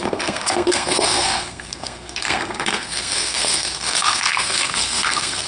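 Bubble wrap crinkling and rustling as it is pulled off a bundle of plastic string lights from a cardboard box, with irregular light clicks and knocks.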